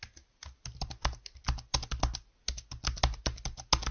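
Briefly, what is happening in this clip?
Rapid keyboard typing: quick runs of key clicks broken by short pauses.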